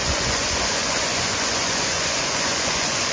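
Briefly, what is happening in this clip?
Waterfall falling onto rock and a plunge pool, heard up close: a steady, loud rush of water.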